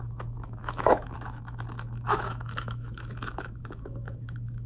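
Hands handling a small round coin purse and its packaging: light rustling and scattered small clicks, with short louder rustles about a second and a half and about two and a half seconds in, over a steady low hum.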